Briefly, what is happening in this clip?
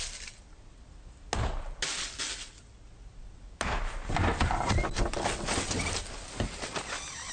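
Stones thrown against a house's wooden siding and glass storm door.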